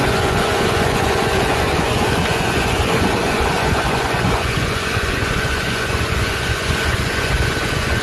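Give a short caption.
Small fishing boat's engine running at a steady speed while the boat is underway, a constant hum over a steady rushing noise.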